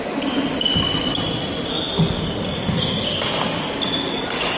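Badminton doubles rally on a wooden court: rackets strike the shuttlecock with sharp pops, about a second in and twice near the end, among shoe squeaks and footfalls on the court floor.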